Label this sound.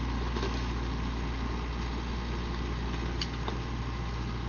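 excavator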